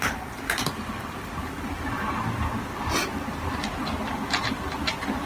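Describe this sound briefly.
Cat eating dry kibble from a plastic bowl: faint, irregular crunches and clicks.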